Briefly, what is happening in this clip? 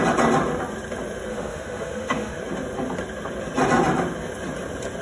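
Electric mixer motor running steadily as it mixes yeast bread dough.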